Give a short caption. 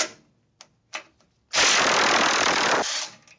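Cordless impact gun spinning off the two 16 mm cab-mount nuts.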